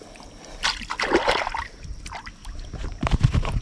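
Shallow water splashing and sloshing around wading legs: one splash about a second in, another a little after two seconds, then a quick run of splashes and knocks near the end.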